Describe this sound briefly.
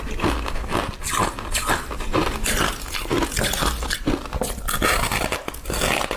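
A person biting into and chewing a chunk of granular, snow-like freezer frost ice close to the microphone.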